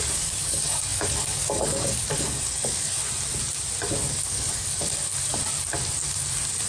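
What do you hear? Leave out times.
Minced garlic sizzling in hot oil in a wok, with a wooden spatula scraping and tapping against the pan as it is stirred throughout.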